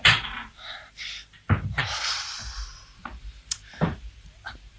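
A man moving about a quiet room: a few separate knocks and thuds, and a longer breathy sound like a sigh or a rustle of clothing.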